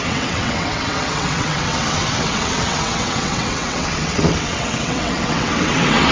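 White noise from a small loudspeaker swung around a Sennheiser MKH-416 shotgun microphone. The hiss is dimmer and duller while the speaker is off-axis and behind the mic, and comes back strong and bright near the end as the speaker swings back in front of the mic. There is a small knock about four seconds in.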